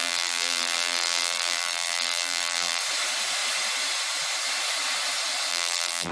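Aultman-Taylor steam traction engine venting steam with a loud, steady hiss, which cuts off suddenly near the end.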